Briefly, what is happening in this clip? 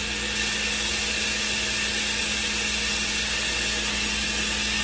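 Thermwood CNC router running steadily, a constant high machine whine over a low hum with no change in level.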